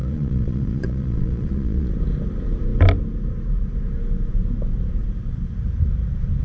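Steady low underwater rumble picked up by a submerged camera, with one sharp click a little before the middle.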